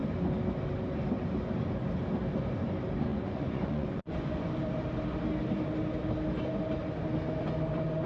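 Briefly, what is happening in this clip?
Manx Electric Railway electric tramcar running along the line, a steady rumble with a droning hum of several tones.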